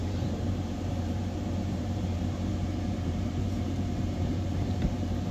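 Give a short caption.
Electric inflation blower of a bounce house running with a steady droning hum. A couple of faint soft thumps come from a child jumping on the inflated floor.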